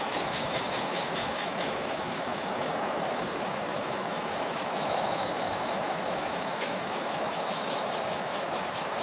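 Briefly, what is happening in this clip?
A chorus of autumn crickets: one steady high trill that never breaks.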